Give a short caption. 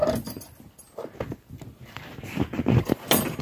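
Old wooden plank door being unlatched and pushed open: its metal latch and chain clink and rattle in a string of short knocks and clicks, with a brief creak as it starts to move.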